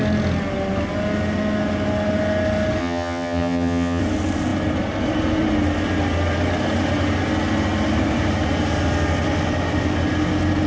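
Caterpillar hydraulic excavator's diesel engine running steadily under load as it lifts a full bucket out of the pond and swings the boom, with a whine that slides up and down in pitch over the engine.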